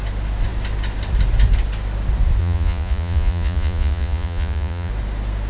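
Light, sharp clicks coming in irregular clusters of a few at a time, over a steady low hum.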